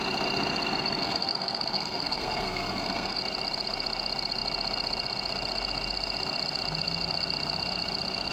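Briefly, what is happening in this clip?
Milling machine running.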